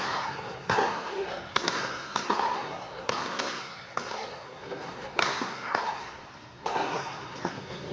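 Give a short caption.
Pickleball paddles hitting the plastic ball and the ball bouncing on the court, sharp irregular knocks coming from several courts at once in a reverberant hall, over people talking.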